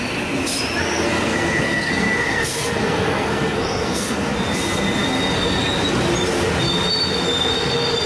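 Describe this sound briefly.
Amtrak Superliner bilevel passenger cars rolling past at low speed as the train slows for a station stop: a steady rumble of wheels on rail with high, thin squeals from wheels and brakes.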